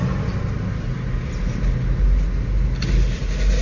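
Steady low rumble of a car being driven along a road, heard from inside the cabin.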